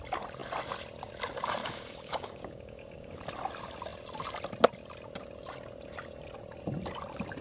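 Shallow muddy water splashing and sloshing as hands work through it and lift a plastic-bottle fish trap, with irregular small splashes. A single sharp click about four and a half seconds in is the loudest sound.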